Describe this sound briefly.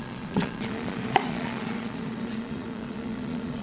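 A steady hum with a few light clicks and knocks.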